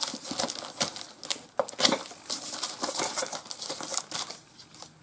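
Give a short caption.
A cardboard parcel being opened by hand.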